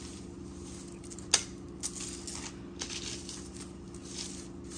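Light clicks and rustles of beaded jewelry being handled, with one sharp click about one and a half seconds in, over a steady low hum.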